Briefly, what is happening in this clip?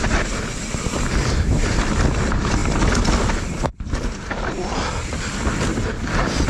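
Mountain bike rolling fast down a dirt singletrack, heard through a bike-mounted camera: wind buffeting the microphone over the rumble of tyres on dirt and a steady clatter of knocks from the bike over roots and rocks.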